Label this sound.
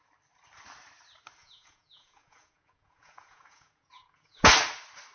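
rifle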